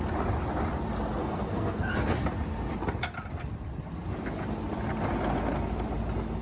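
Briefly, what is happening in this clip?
Autocar ACMD Loadmaster rear-loader garbage truck running while its hydraulic cart tippers lift and dump wheeled trash carts into the hopper. A steady hydraulic hum is held for long stretches, with knocks of carts against the tipper and a few short squeaks.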